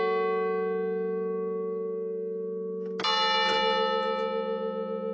Rue du Temple, La Ferté-Vidame, France - La Ferté Vidam - Église St-Nicolas
La Ferté Vidam (Eure-et-Loir)
Église St-Nicolas
le Glas